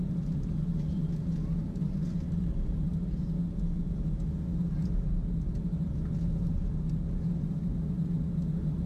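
Steady low rumble and hum heard inside the cabin of an Airbus A350-900 taxiing, its Rolls-Royce Trent XWB engines running at low power as the aircraft rolls along the taxiway.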